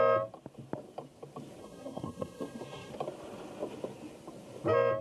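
Race starting horn giving short blasts of about half a second each, one right at the start and another near the end, on a steady pitch. Between the blasts there are small knocks and splashing water.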